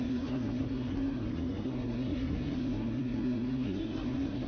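BMW sport bike's engine running at a steady speed while the bike cruises down the road, its pitch holding even with no revving.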